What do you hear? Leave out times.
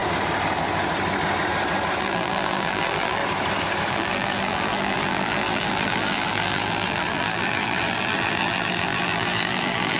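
MLW MX627 diesel-electric locomotive running steadily at a station, a continuous engine note with no change in pace.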